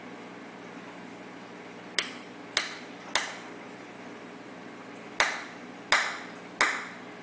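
Peacock mantis shrimp striking a clam shell with its club-like raptorial appendages: six sharp cracks in two sets of three, each set about two-thirds of a second apart, every crack with a short ringing tail.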